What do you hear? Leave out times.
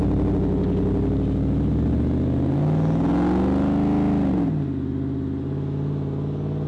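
Supercharged 5.0-litre V8 of a 2020 Ford F-150 pulling away under throttle.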